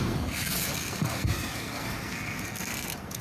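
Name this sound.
boat motor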